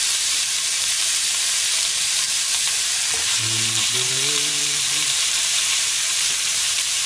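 Beef, daikon and fried tofu sizzling steadily in a frying pan over a gas flame, being sautéed for a nishime stew. About halfway through, a low voice hums briefly.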